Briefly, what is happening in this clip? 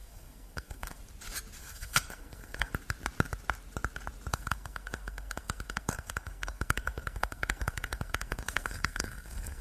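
Long fingernails scratching and scraping an empty cardboard toilet-paper tube held close to the microphone.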